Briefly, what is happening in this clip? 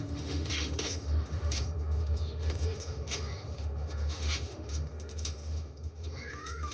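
Green corn husk being torn and peeled off a fresh cob by hand: crisp rustling and tearing with many short snaps and crackles, over a steady low hum.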